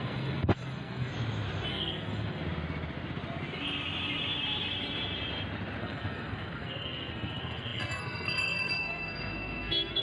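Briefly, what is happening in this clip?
Busy street traffic: a steady din of passing motor vehicles.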